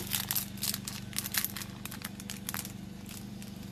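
Foil booster-pack wrapper crinkling and crackling in the hands as it is torn open, over a steady low hum.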